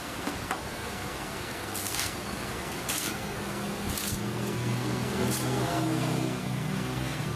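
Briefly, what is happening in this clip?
Stick (arc) welding on square steel tubing: the electrode's arc crackling and sizzling steadily, with sharper spits now and then.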